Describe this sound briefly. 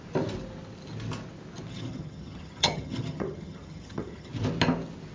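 Metal spoon mixing ingredients in a glass bowl, clinking and scraping against the glass with a handful of separate sharp clinks.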